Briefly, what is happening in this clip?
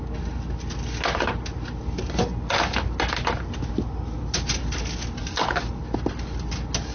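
Aluminium foil on a baking sheet crinkling, and a plastic tub being knocked, as flour-coated zucchini sticks are tapped off and laid down one at a time. The sound comes as irregular sharp taps and short rustles.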